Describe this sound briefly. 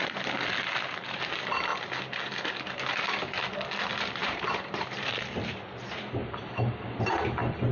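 Plastic biscuit packet crinkling as it is torn and emptied, with round biscuits dropping and clinking into a stainless-steel bowl.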